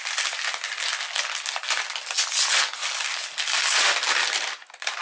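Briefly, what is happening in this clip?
Book packaging being unwrapped and crumpled by hand.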